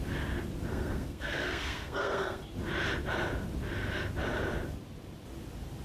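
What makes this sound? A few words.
breathing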